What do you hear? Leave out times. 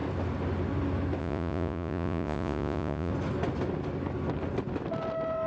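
Diesel-electric locomotive running under way, heard from its side: steady engine drone with wheel and track noise.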